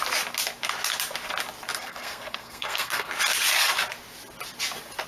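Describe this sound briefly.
Plastic bag crinkling and rustling as it is handled and dug into.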